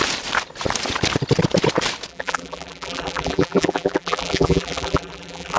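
Fern fronds rustling and brushing against the microphone as a hand pushes through dense bracken: an uneven run of swishes and crackles, thickest in the middle.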